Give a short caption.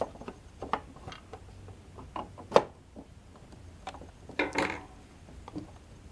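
Plastic end cover of a Jaguar portable sewing machine being fitted back on and screwed down with a screwdriver: irregular clicks, knocks and scrapes of plastic against plastic, with handling noise.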